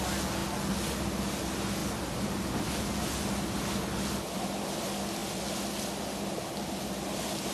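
Boat engine running steadily with a low, even hum, under the rush of wind on the microphone and water washing past the hull.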